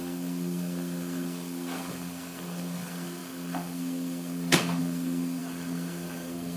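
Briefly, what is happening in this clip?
A steady low hum with several tones.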